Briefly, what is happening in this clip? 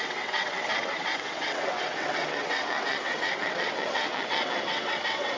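Model steam locomotive running along layout track: a steady whir of its small motor and wheels over a murmur of voices.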